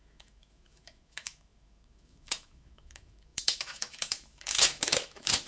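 Clear protective plastic film being peeled off the back of a new iPhone 7: a few faint ticks and rustles at first, then, from about three and a half seconds in, a dense run of loud crackling as the film comes away.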